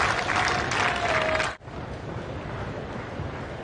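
Tennis crowd applauding and clapping after a point. It cuts off suddenly about two seconds in, leaving a quieter, steady outdoor court murmur.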